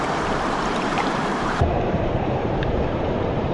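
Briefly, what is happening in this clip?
Stream water rushing steadily.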